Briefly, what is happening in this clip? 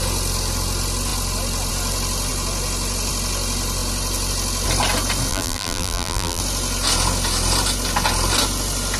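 JCB 3DX backhoe loader's diesel engine running steadily while the backhoe arm and bucket work.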